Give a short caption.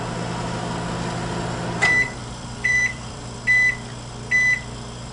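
Microwave oven running with a steady hum.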